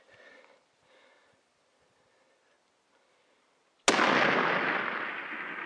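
A single hunting-rifle shot fired at a bull elk about three and a half seconds in: one sharp, very loud report that fades slowly over the next two seconds.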